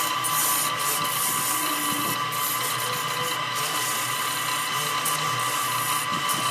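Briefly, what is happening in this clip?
Electric wood lathe running with a steady whine while a hand-held turning tool cuts into a spinning segmented wooden vase, shearing off shavings.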